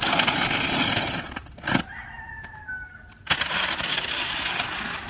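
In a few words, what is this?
snow shovel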